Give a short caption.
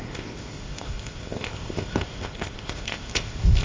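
Close-miked mouth sounds of eating a spoonful of soft ice cream: wet lip smacks and clicks.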